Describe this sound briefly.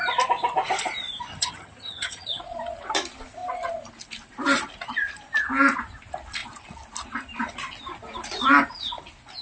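Chickens clucking in short, scattered calls, with frequent sharp clicks among them.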